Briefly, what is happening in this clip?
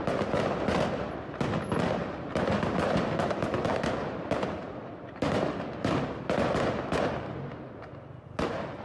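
Strings of firecrackers going off: many sharp bangs in quick succession, coming in bursts with short lulls between them.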